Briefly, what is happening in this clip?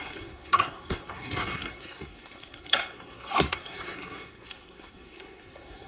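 Thick minced-meat curry in a large metal pot, sloshing and bubbling as a ladle stirs through it. The ladle knocks sharply against the pot now and then.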